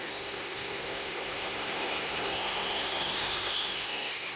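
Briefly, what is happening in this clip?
Behotec J66 model jet turbine running on a test stand: a high whine over a steady rushing exhaust.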